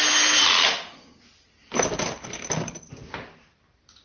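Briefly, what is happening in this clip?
Cordless drill-driver running screws into a motorcycle engine's aluminium side cover.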